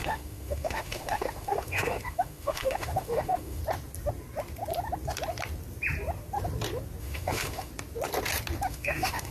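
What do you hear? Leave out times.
Francolins pecking seed from a plastic container on a wooden stump: irregular sharp taps and clicks of beaks on plastic and wood.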